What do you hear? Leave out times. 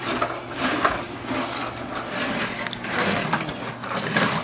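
Hard plastic wheels of a toddler's ride-on trike rolling and grinding across a vinyl floor as it turns: a rattling, scraping noise that swells and fades with each push.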